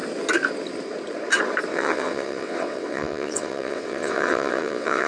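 Butane-propane canister backpacking stove burning with a steady rushing hiss. A few light clicks from a plastic water bottle being opened, and water poured into a metal pot near the end.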